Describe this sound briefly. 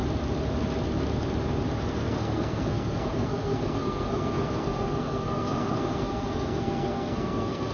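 Volvo B7TL double-decker bus running on the road, heard from inside the lower deck: the six-cylinder Volvo D7C engine and drivetrain give a steady low drone, with a faint whine that comes and goes.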